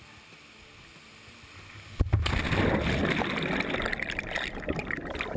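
Jumper plunging into a canyon pool: a sudden splash about two seconds in, then loud rushing and bubbling water as the camera goes under, with a heavy thump near the end.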